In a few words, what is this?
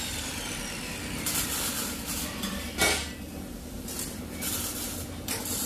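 angle grinder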